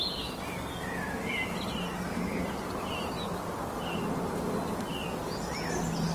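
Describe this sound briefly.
Garden songbirds chirping and twittering over a steady background hiss.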